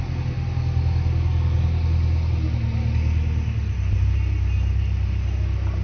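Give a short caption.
Wind buffeting an outdoor microphone: a steady low rumble that swells and eases.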